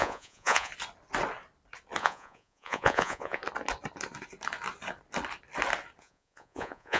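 Stiff gele head-tie fabric crinkling and rustling in short, irregular bursts as it is folded into pleats by hand.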